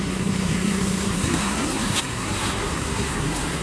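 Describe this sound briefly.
Road traffic: a steady engine hum from nearby vehicles over a continuous wash of road noise, with a couple of light clicks.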